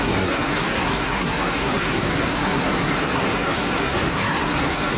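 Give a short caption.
Steady machinery noise: an even rushing din with a low hum beneath it, holding level throughout.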